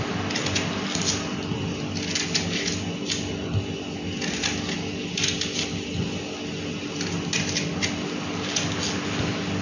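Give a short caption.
Knife slicing the white pith off a zested lemon.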